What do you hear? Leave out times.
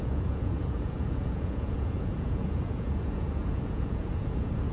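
Car driving at highway speed, heard from inside the cabin: a steady low rumble of tyres and engine.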